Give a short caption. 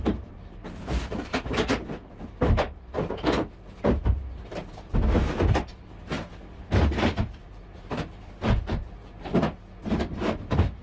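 Plastic power-tool cases being knocked and set onto a wooden shelf unit, a fast, irregular run of knocks and clatters.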